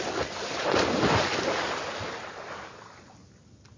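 A person wading quickly into shallow water and plunging in. The splashing is loudest about a second in and dies away over the next two seconds.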